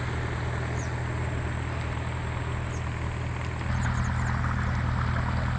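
A steady low motor drone, stepping up in level about four seconds in, with faint short high chirps repeating over it.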